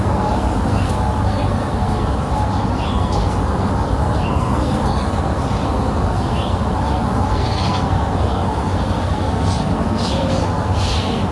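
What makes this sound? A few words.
birds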